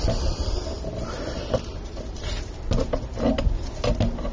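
A handheld camera being moved, giving about five scattered light clicks and taps over a low background rumble.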